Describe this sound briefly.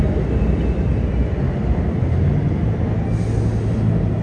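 Steady, loud rumble and hiss of a New York City subway train running on the rails through an underground station, with a low hum underneath.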